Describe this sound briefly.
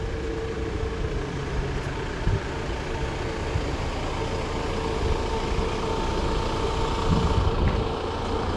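Street traffic.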